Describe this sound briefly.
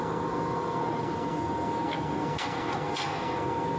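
Power hammer striking a red-hot steel axe blank in irregular blows, over a steady high machine hum.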